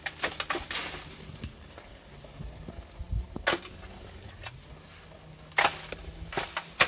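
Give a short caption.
Long bamboo pole knocking against the branches of a canistel (lekima) tree to bring down the fruit.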